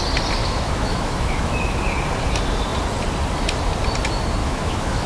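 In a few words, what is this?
birds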